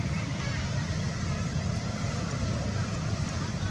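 Steady low rumble of wind buffeting the microphone outdoors, with a brief high squeaking call right at the start, likely from the infant macaque.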